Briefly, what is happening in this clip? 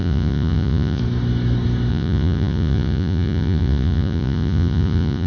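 Steady low electrical hum made of a few fixed tones.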